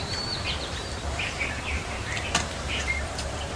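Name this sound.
bird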